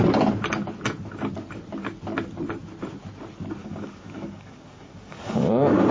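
Aluminium crankcase of a Yamaha DT two-stroke engine knocked and shifted about on a plywood bench as it is turned over by hand, with a string of short knocks and clicks. About five seconds in comes a loud, groaning scrape lasting about a second as the engine is dragged round on the wood.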